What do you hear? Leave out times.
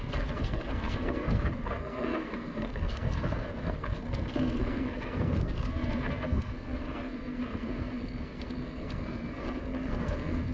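A mountain bike rolling fast over a dirt trail, with wind rushing over the microphone. Under the wind are tyre noise, a steady low hum, and frequent small rattles and knocks from the bike over bumps.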